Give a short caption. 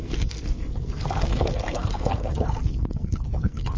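Mesh net bag full of shellfish being swished and dunked in shallow seawater to rinse the catch: continuous sloshing and splashing, with a steady low rumble underneath.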